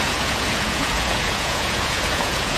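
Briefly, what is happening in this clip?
Fountain water jets splashing steadily into the basin, an even rushing hiss with no let-up.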